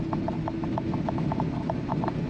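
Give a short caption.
Steady road noise of a car driving at speed, with a dense run of small clicks or rattles throughout and a hum that comes and goes in stretches.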